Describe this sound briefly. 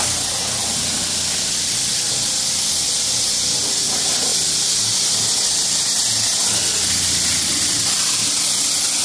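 High-pressure car wash wand spraying water onto a car, a steady hiss over the low, even hum of the wash's pump motor.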